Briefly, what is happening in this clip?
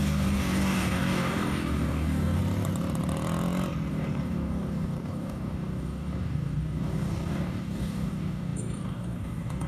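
Motorcycle engines running at low speed through tight cone turns, with the throttle opening and closing.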